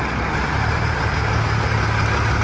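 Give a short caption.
Diesel semi-tractors hauling tank trailers accelerating past. The engines rev up and drop back in repeated steps as they shift up through the gears.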